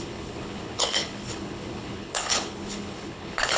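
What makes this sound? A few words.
spoon and bowl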